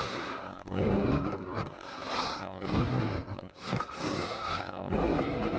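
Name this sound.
heavy breathing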